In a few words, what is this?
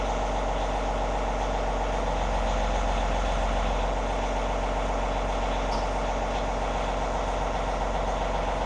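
tractor engine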